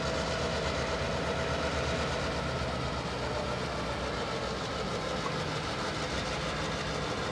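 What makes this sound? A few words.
freight train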